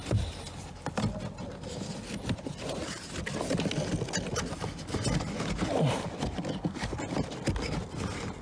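Pleated cabin air filter being pushed and squeezed into its plastic housing: irregular rustling, scraping and light plastic knocks, with one sharp click just after the start.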